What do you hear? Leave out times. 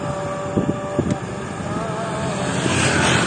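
Small motorbike engines running as scooters ride close by, with wind noise on the microphone.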